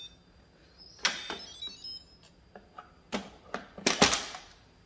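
Instant Pot pressure cooker lid being twisted to open and lifted off the pot: a few separate clicks and knocks, the loudest about four seconds in as the lid comes free.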